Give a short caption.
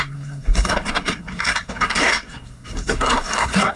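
Scattered light knocks and clicks of things being moved about inside wooden kitchen cabinets.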